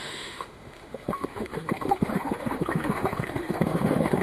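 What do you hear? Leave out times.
Open-circuit scuba breathing through a regulator, heard underwater.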